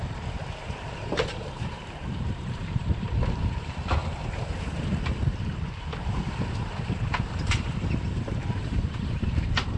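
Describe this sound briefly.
Twin Mercury outboard motors running at slow trolling speed, mixed with wind on the microphone and water washing along the hull, with a few short sharp clicks scattered through.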